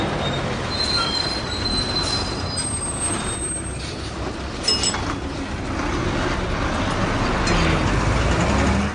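A bus passing close by: loud engine and road noise with a thin high squeal about one and a half seconds in, cutting off suddenly near the end.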